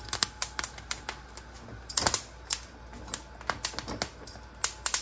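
Poblano chile skins crackling and popping as they char directly over open gas burner flames: many small irregular crackles, with one louder click about two seconds in.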